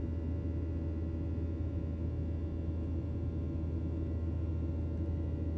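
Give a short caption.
Cabin noise of a Boeing 737-800 in climb, heard from a window seat over the wing: the steady drone of its CFM56-7B turbofans, a deep low rumble with several thin steady whining tones over it, unchanging throughout.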